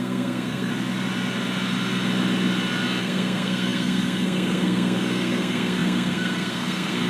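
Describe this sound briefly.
Low engine drone of several pitches that waver slowly, with fainter steady high tones above it.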